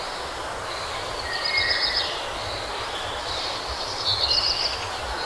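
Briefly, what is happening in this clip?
Outdoor countryside ambience.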